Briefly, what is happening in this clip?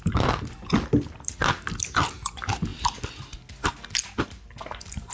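Close-miked eating sounds of a person taking spoonfuls of thick homemade yogurt.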